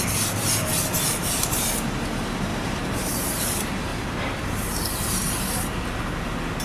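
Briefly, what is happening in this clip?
Steel kitchen knife blade scraping back and forth on a wet Okudo suita natural Japanese whetstone during hand sharpening.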